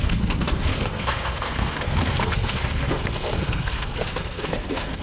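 Wind rumbling on the microphone out on the water, with scattered knocks and splashes throughout.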